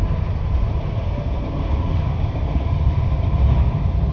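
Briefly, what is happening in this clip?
Two passenger trains passing at once, one running under the footbridge.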